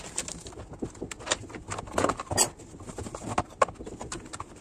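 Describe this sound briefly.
Books, notebooks and small objects being handled and set down in a wooden drawer and a plastic tray: irregular knocks, taps and paper rustles.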